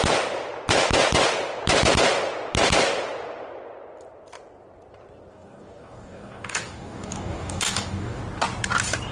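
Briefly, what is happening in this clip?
Semi-automatic fire from an AR-style rifle.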